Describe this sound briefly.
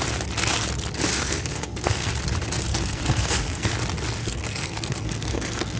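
Busy crinkling and rustling handling noise from a plastic hummus tub and a metal spoon scraping hummus into a bowl, with many small scrapes and clicks.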